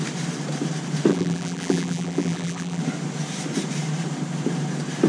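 Cloth wiping and scrubbing the inside of a Vespa GTS's front mudguard: faint, irregular rubbing strokes over a steady low background hum.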